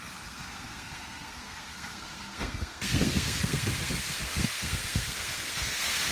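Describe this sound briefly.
Steam locomotive letting off steam.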